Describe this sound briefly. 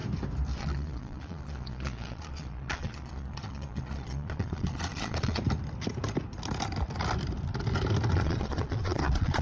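Kick scooter rolling on pavement: a low rumble from its small wheels, broken by irregular clacks and knocks.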